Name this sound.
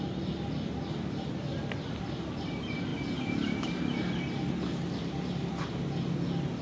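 animal call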